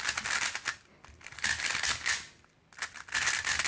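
A GAN Air 3x3 speedcube, a cube cubers call buttery, being turned quickly by hand: its plastic layers clicking and rattling in three short flurries with brief pauses between.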